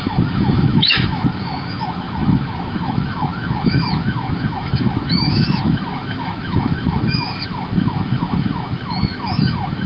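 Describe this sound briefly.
Peregrine falcon chicks begging.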